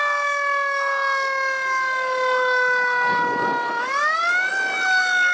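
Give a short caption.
Fire truck mechanical siren wailing, its pitch slowly sinking as it coasts down.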